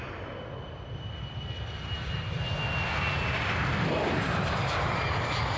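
Airliner's engines running nearby, the rumble swelling over the first few seconds and then holding loud, with a thin high whine that slides slightly down in pitch.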